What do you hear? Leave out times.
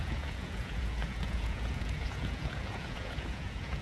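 Steady rain falling, with individual drops ticking.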